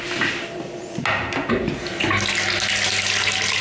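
Bathroom tap running into the sink, the water flow getting much louder about a second in, as a face scrub is rinsed off.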